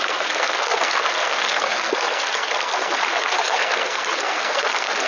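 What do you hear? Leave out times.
Shallow stream flowing steadily over rocks and stones, its water trickling and splashing without pause.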